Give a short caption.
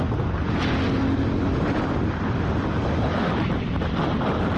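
Honda CRF230F's air-cooled single-cylinder four-stroke engine running under way, its pitch rising several times as the revs climb, with wind noise on the microphone.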